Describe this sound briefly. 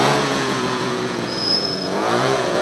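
Vintage Arctic Cat snowmobile's two-stroke engine revving up and down as the sled rides past, its pitch rising and falling several times.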